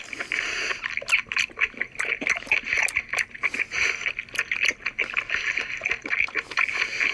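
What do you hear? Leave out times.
Close-miked chewing and mouth sounds of a person eating octopus, mukbang style: a dense, continuous run of sharp little clicks and smacks.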